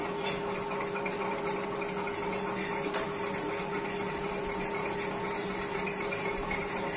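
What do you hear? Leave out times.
Room tone: a steady electrical or fan-like hum with a few faint light ticks.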